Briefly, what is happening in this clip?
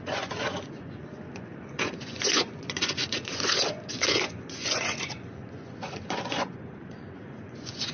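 Stucco finish coat being worked onto a cement base coat with a trowel.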